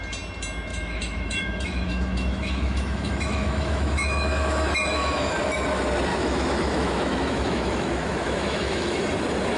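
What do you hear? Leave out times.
Freight train passing close by.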